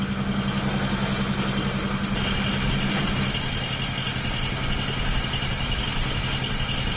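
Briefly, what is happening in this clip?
A sailing yacht's inboard engine running at steady revs while motoring.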